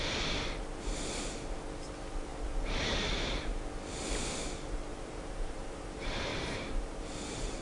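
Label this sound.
breathing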